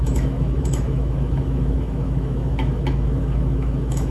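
About six sharp, isolated clicks from a computer mouse, clicking and scrolling through a dropdown list, over a steady low hum.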